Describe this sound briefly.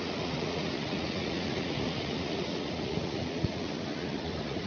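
Surf breaking on a beach, a steady wash of waves, with wind buffeting the microphone in low gusts.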